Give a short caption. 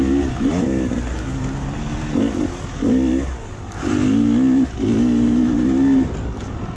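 Enduro dirt bike engine under load, revving up and down in repeated surges as the throttle is opened and closed, with short dips in between.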